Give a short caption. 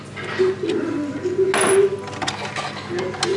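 Scattered clicks, taps and knocks of a screwdriver and the plastic and metal internal parts of an opened Krups XP7200/EA8000 espresso machine being worked loose and handled.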